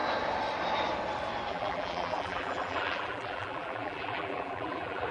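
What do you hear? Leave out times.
Dassault Falcon 900EX's three Honeywell TFE731-60 turbofans running at taxi power, a steady jet noise with a high whine.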